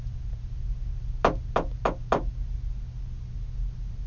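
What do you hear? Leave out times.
Knuckles knocking on a wooden panelled door.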